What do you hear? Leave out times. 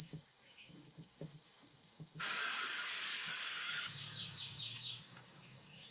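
Forest ambience: a steady high-pitched insect drone that jumps abruptly in level several times, with scattered bird chirps and a few faint knocks.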